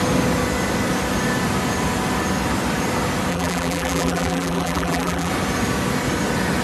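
Automatic horizontal hydraulic waste-paper baler running: a steady machine hum with a few faint steady whining tones over it, and no distinct strokes or knocks.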